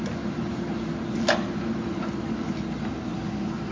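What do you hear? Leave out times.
Diesel engine of a JCB 3DX backhoe loader running steadily under load as the backhoe digs. Now and then there are sharp knocks from the bucket and arm.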